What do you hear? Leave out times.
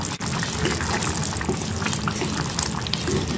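Wooden spatula stirring a thick tamarind curry simmering in a clay pot: soft wet sloshing and bubbling with small scattered ticks.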